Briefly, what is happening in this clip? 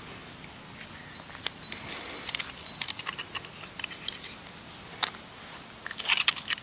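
Small metal clicks and scrapes, in no steady rhythm, as copper wire is bent with pliers around a steel mandrel.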